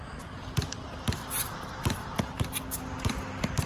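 Basketball dribbled on a hard outdoor court: about ten bounces, irregular at first and coming faster toward the end. Just before the end, a loud burst of other sound cuts in abruptly.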